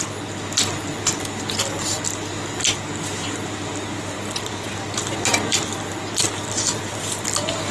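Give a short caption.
Close-up eating sounds of a person eating rice and curry by hand: wet chewing and squishing with sharp clicks and smacks at irregular intervals, over a steady low hum.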